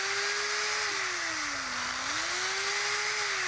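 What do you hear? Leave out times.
Handheld electric drill boring into an aluminium carburetor body to drill out an air screw whose head is rounded off.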